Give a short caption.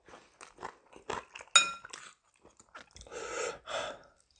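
Close-miked eating sounds: wet chewing and crunching, broken several times by long loud slurps of spicy instant-noodle soup, with occasional clinks of utensils in a glass bowl.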